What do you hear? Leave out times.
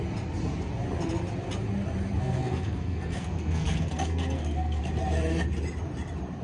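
GVB Combino tram running past close by on curved street track, with a steady low motor hum and many sharp clicks from its wheels on the rails.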